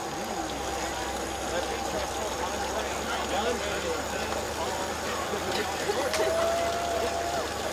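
Indistinct chatter of people near the track over a steady low hum, with a single held tone that rises at its start and lasts about a second and a half, a little over six seconds in.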